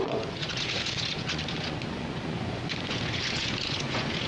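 A glass ketchup bottle knocks down onto a hard table, then a paper burger wrapper crinkles and rustles as hands handle the burger.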